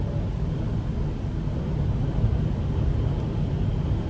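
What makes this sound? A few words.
wind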